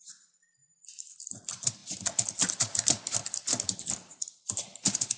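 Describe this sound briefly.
Typing on a computer keyboard.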